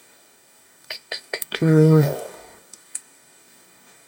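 Several computer mouse clicks: about four in quick succession a second in, then two more near the end. Between them comes a short hummed "hmm" from a man's voice, the loudest sound here.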